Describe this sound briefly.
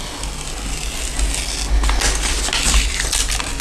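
Steel wool and sandpaper scrubbed by hand over a painted stencil on a plexiglass sheet, in runs of quick back-and-forth scraping strokes.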